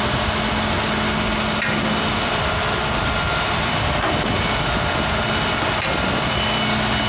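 Heavy equipment engine running steadily, with three short sharp knocks about one and a half, four, and five and a half seconds in.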